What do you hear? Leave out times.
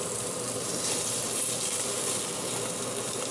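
Kielbasa and strips of meat sizzling on the grate of a Coleman RoadTrip Sport propane grill, a steady frying hiss, with a couple of brief clicks.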